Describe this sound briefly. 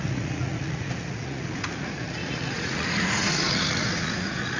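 Motor vehicle engines passing.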